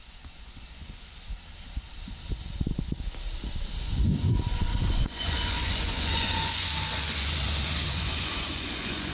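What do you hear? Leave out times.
Rail head treatment train hauled by Class 66 diesel locomotives passing close beneath.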